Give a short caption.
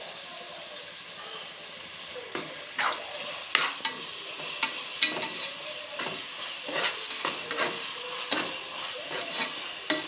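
Food sizzling in a pressure cooker on the stove.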